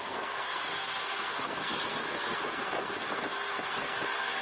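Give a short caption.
Rice combine harvester's engine running steadily.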